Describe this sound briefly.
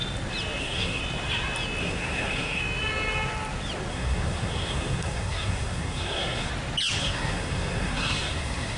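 Rose-ringed parakeets calling: short, sharp screeches.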